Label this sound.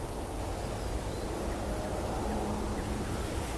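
ambience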